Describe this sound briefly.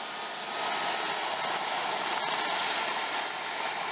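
Airbus H135 helicopter's turbine engines starting up.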